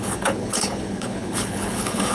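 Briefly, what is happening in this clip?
Pencil scratching across quarter-inch plywood as it traces around a battery cap.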